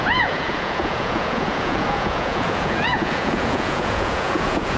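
Multi-rider raft rushing down the enclosed tube of a family water slide: a loud, steady rush of water with wind buffeting the microphone. Riders let out short high shrieks twice, about a third of a second in and about three seconds in.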